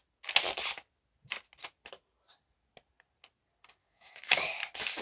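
A sheet of origami paper being handled and folded, rustling and crinkling in short bursts, with a louder, longer stretch of rustling near the end.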